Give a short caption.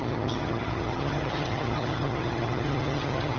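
KiHa 31 diesel railcar running, heard from the cab: a steady engine drone under the rumble of the wheels.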